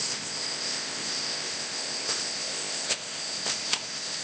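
Steady outdoor hiss carrying a constant high insect drone, broken by about half a dozen sharp clicks or knocks spread through it.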